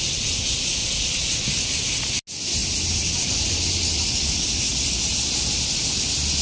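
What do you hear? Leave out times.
A chorus of cicadas buzzing, a steady, high, rapidly pulsing drone.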